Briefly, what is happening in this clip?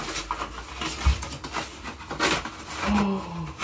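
Cardboard delivery box and its packaging being handled and torn open by hand.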